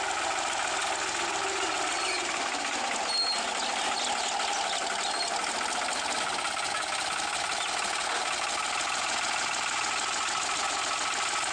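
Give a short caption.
New Holland tractor's diesel engine running steadily as it pulls a tine cultivator through the soil.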